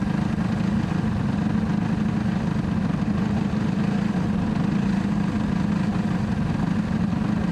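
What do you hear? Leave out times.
Racing kart engine running steadily at an even pitch, heard loud and close from a camera mounted on the kart.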